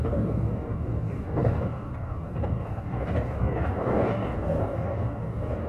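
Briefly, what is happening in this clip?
Kintetsu Urban Liner Plus limited-express train running at speed, heard from inside the car: a steady low rumble with scattered knocks from the wheels and track.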